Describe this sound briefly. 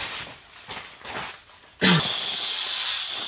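Air hissing out of an inflatable sleeping pad as it is rolled up, in long rushes that start and stop abruptly.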